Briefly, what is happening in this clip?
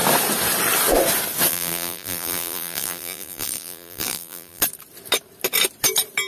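A ribbed steel bar tapping and chipping at a quartz ore vein in rock.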